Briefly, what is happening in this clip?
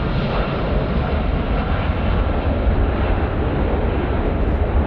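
Boeing 747 VC-25A on landing approach: its four General Electric CF6 turbofans give a steady low rumble with a high whine that falls slowly in pitch.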